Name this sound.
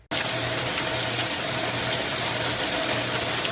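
rain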